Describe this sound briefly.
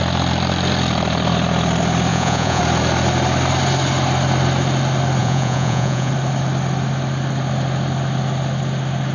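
John Deere tractor's diesel engine running steadily while pulling a rotary tiller through a flooded paddy field, with a broad hiss of churning water and mud over the engine.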